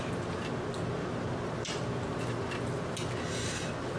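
Mukbang eating sounds: chewing with the mouth closed while fingers pull apart crispy fried chicken, with two short sharp clicks about two and three seconds in, over a steady low background hum.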